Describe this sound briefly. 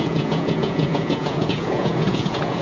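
Prawns and squid stir-frying in a steel wok over a high-flame wok burner: a steady burner roar and sizzle, with the metal ladle repeatedly scraping and clinking against the wok.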